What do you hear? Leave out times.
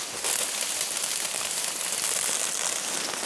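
Dry reed stems rustling and crackling as people push through a dense reed bed and trample the stalks underfoot, a thick, irregular crackle with no pause.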